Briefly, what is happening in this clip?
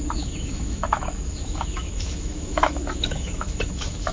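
Outdoor background of a steady high insect drone with scattered bird chirps.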